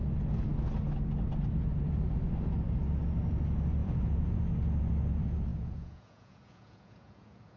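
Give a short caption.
Kenworth semi truck driving at highway speed, heard from the cab: a steady low diesel engine and road rumble.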